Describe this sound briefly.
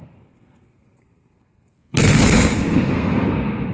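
Aerial firework shells bursting.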